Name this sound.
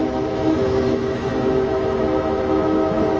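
train horn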